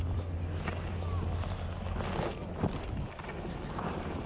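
Wind rushing over a GoPro's microphone during a downhill ski run, a steady low rumble, mixed with the hiss of skis sliding and carving on packed snow.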